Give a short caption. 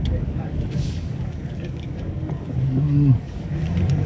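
Car engine and road noise heard from inside the cabin while driving through residential streets.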